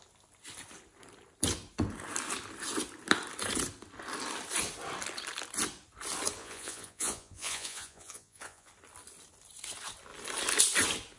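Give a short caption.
Thick, glossy slime being squished, folded and stretched by hand in a glass dish: sticky squelches with crackling pops and clicks at an irregular pace.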